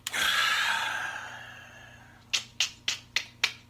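A long breathy exhale that fades out over about two seconds, then about six sharp clicks in an even rhythm, three or four a second, like finger snapping.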